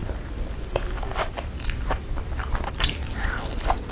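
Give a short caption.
Close-miked eating: crunchy bites into breadcrumb-coated cheese corn dogs and chewing, heard as many irregular crackles and clicks over a low steady hum.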